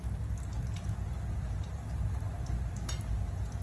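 Dried salted fish (tuyo) frying in hot oil in a pan: a steady sizzle with a few sharp pops, the clearest about three seconds in, over a steady low rumble.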